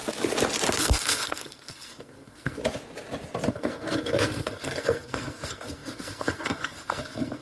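Cardboard Panini Prizm football mega box being handled and its top flap pried open: scraping and rustling of cardboard with scattered small clicks, and a sharp knock about a second in.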